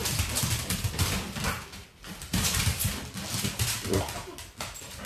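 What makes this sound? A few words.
dog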